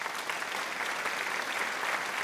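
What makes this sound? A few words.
crowd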